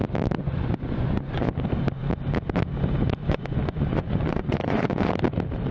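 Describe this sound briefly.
Kawasaki Versys 650 motorcycle's parallel-twin engine running on the move, with wind buffeting the microphone and many short knocks and jolts from riding over a badly broken road surface.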